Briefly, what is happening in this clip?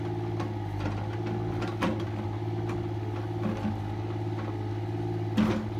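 An engine idling steadily.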